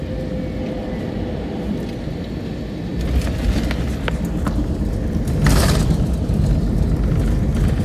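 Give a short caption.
Airliner cabin noise on final approach: a steady engine drone with a faint whine.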